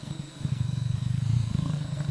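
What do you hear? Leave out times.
A male leopard growls low at its own reflection in a mirror.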